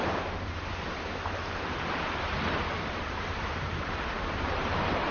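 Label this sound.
waves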